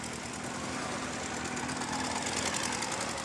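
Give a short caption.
Motorcycle engines idling and running at low speed, a steady engine hum.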